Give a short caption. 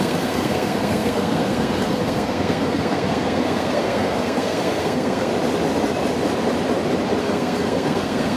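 Freight train of covered hopper cars rolling past below, a steady rumble and clatter of steel wheels on rail.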